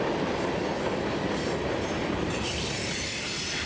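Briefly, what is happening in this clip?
Freight train tank cars and covered hopper cars rolling past close by on steel wheels, a steady rail noise throughout.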